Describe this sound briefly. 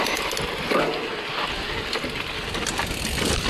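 Mondraker Level R electric mountain bike riding down a dirt trail: tyres rumbling over the ground, with the chain and frame rattling and sharp knocks over bumps.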